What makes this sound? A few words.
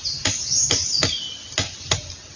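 machete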